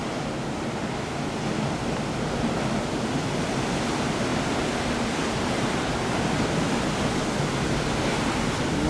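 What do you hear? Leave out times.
Heavy surf breaking and churning over coastal rocks, a loud, steady rush of foaming water: rough seas stirred up by a typhoon.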